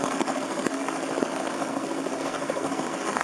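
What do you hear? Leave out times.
Robinson R44 helicopter hovering on approach to a ridge-top landing, its piston engine and rotor running steadily, with a few brief clicks.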